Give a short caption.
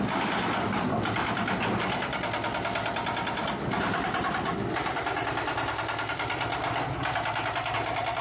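Hydraulic breaker on a Hitachi excavator hammering rock with rapid, continuous blows over the excavator's diesel engine running.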